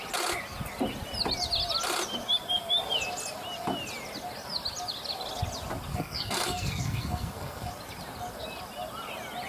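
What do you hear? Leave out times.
Wild birds chirping and calling in scrub forest over a faint steady drone.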